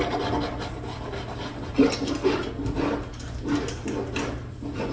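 Mouthwash swished and sloshed around inside closed mouths, a wet churning that comes in irregular pulses.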